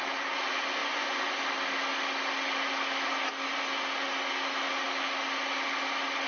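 Fiber laser cutter cutting 16-gauge steel sheet with oxygen assist gas: a steady hiss with a low steady hum beneath it. The sound changes abruptly near the end.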